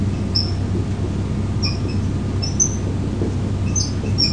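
Dry-erase marker squeaking on a whiteboard as a word is written: a string of short, high squeaks, one for each stroke, over a steady low room hum.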